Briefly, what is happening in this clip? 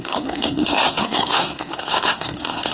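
Foil wrapper of a football trading-card pack being torn open and crinkled by hand.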